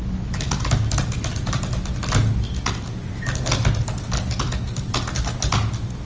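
Typing on a MacBook laptop keyboard: a run of quick, irregular keystrokes that starts about half a second in and stops just before the end, over a faint steady low hum.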